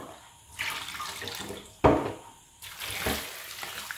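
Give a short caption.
Raw chicken pieces being washed by hand in a plastic bowl of water: irregular sloshing and splashing with short pauses.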